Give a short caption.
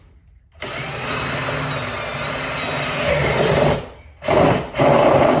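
Cordless drill drilling into a car's sheet-metal body: a few short bursts.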